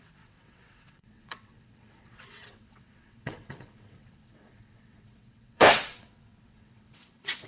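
Umarex Gauntlet .22 PCP air rifle firing once about five and a half seconds in, a single sharp, loud shot that launches a wooden skewer as the projectile. A few faint clicks come before and after it.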